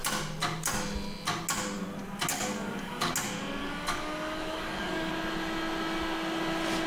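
MIG welder clicking as its torch trigger is pulled again and again, then its wire-feed motor running with a steady hum from about four seconds in. The shielding-gas bottle is empty, so no gas comes through the torch.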